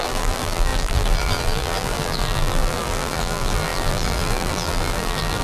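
Honeybees buzzing around an open hive, a steady low hum, with one sharp click about a second in.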